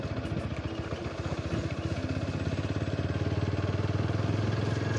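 Motorcycle engine running at low road speed, its firing pulses steady and then picking up a little toward the end as the bike accelerates.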